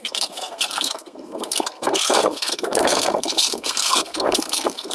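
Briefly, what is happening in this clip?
Loose aluminium cans and plastic bottles in a scrap heap clinking, clattering and crinkling as they are stepped among and handled, in quick irregular clicks and rattles.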